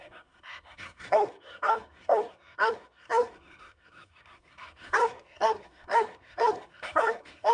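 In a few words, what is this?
dog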